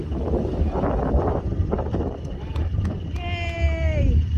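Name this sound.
UTV engine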